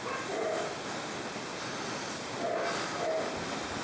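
Dogs barking faintly in the background, a few separate short barks.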